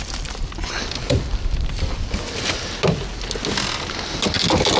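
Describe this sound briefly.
Scattered knocks and handling noises in a small fishing boat over a steady faint background noise.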